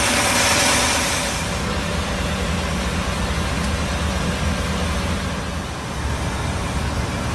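2016 GMC Sierra 1500 Denali's V8 engine idling with a steady low rumble. A higher hiss over it drops away about one and a half seconds in.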